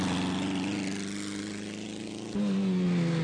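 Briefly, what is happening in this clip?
Historic open-wheel racing car engines accelerating hard one after another. The pitch climbs and drops back again and again as the cars change up through the gears.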